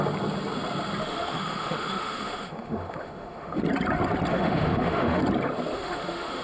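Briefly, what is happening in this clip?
Scuba regulator breathing underwater.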